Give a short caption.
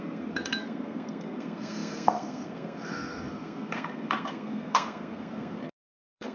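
Dishes and cutlery clinking and knocking now and then over a steady low hum.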